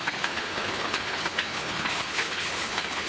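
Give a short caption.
Freight cars of a long manifest train rolling past: steady, loud wheel-on-rail noise with a clickety-clack of wheels knocking over rail joints.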